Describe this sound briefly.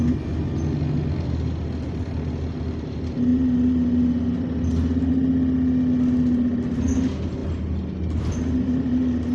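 A double-deck bus's diesel engine and air compressor running, heard from the upper deck while driving: a steady low drone with a louder hum that swells and fades several times.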